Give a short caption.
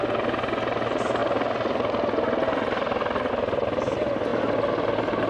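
Mil Mi-24 Hind attack helicopter in display flight: the fast beat of its main rotor over the noise of its twin Isotov TV3-117 turboshaft engines.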